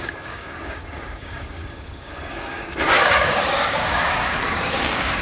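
Oxy-fuel torch flame hissing as it heats a seized, rusted U-bolt nut to free it, much louder from about two and a half seconds in. A couple of short knocks near the end.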